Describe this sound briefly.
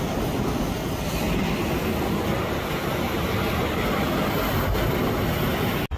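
Steady rushing of wind on the microphone with the sea's choppy water.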